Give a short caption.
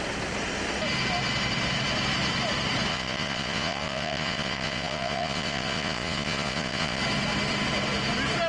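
A fire truck's engine running steadily, with indistinct voices of people around.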